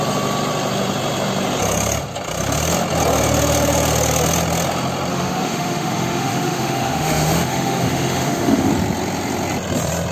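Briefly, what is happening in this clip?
Mahindra 575 DI tractor's four-cylinder diesel engine running steadily, pulling a trolley loaded with mud.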